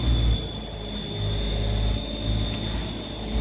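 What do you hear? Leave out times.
A steady low engine hum with a thin, steady high-pitched whine over it.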